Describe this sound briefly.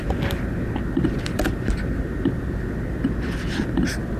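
Light, irregular clicking at a computer, mouse buttons and keys: about a dozen quiet clicks at uneven intervals.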